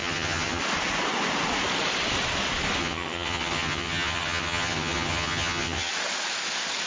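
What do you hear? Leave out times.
Small waterfall pouring into a plunge pool, a steady rush of water.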